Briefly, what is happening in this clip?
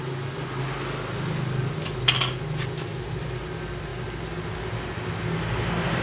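Stick arc welder laying short tack welds on a steel door hinge.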